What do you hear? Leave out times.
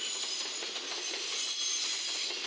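Long container freight train rolling past behind a JR Freight EF210 electric locomotive: a steady, loud rumble of the container wagons' wheels on the rails, with a repeated clickety-clack as the wheels cross the rail joints.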